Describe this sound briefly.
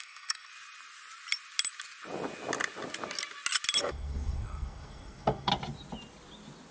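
Metal tools on a caravan wheel.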